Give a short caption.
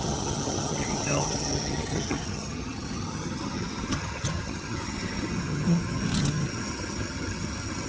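Lightweight BRS-3000T-style canister gas stove burning under a pot of water with a steady hiss.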